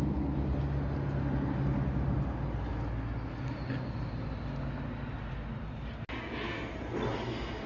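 Jet airliner flying low overhead: a steady low rumble that eases slightly about two and a half seconds in, then cuts off abruptly and is replaced by restaurant clatter near the end.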